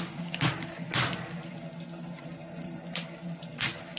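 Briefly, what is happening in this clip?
Logs burning in a fireplace, crackling with irregular sharp pops and snaps, sometimes two or three in quick succession, over a faint steady hum.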